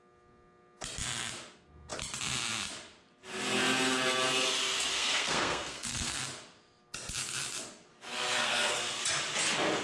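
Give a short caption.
Short bursts of MIG welding alternating with an angle grinder grinding down welds on steel roof bows. The sound is cut together in quick pieces that start and stop abruptly.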